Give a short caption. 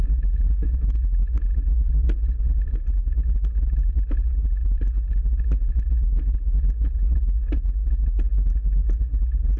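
Heavy, steady rumble and wind noise on a camera mounted to a racing wheelchair rolling fast over a track, with scattered clicks and knocks and a faint steady high whine.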